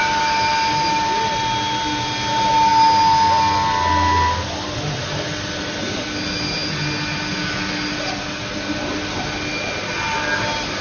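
Bacci Double Jet CNC machining centre running: a spindle motor whines on a steady high tone that rises slightly and stops about four and a half seconds in, over a steady rush of machine noise that then carries on a little quieter.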